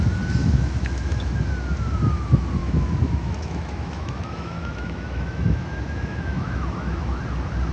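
Emergency-vehicle siren sounding a slow wail, rising and falling twice, then switching to a fast yelp about six and a half seconds in, over a low rumbling noise.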